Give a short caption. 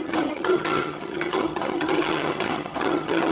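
Metal pressure cooker lid being twisted and worked into its locking notches on the pot, giving a string of irregular metal clicks and scrapes as its handle is brought round to meet the pot's handle.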